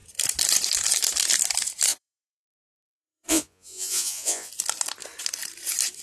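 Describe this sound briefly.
A paper-and-plastic toy blind-bag packet torn open by hand.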